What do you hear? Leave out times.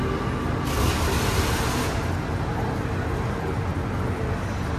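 Singapore MRT train stopped at a platform: a steady low rumble.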